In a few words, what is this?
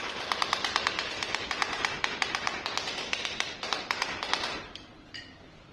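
ceramic tile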